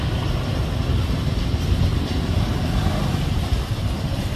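Steady low rumbling outdoor background noise, with wind buffeting the microphone.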